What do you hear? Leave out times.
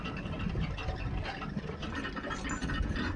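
Steel spring-tooth harrow and horse-drawn forecart rattling and clanking, with hitch chains jingling, as a draft-horse team drags the harrow over a field: a steady, dense clatter of small metallic clicks.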